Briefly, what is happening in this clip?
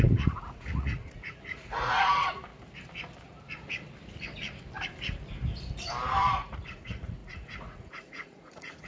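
Domestic geese and ducks calling.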